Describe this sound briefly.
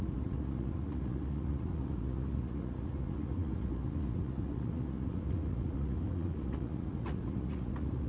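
Cabin noise of a Boeing 757-200 airliner in descent: a steady low rumble of engines and airflow, with a few faint clicks here and there.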